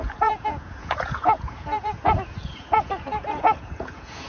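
Geese honking, a rapid, irregular series of short honks, two or three a second, several birds calling over one another.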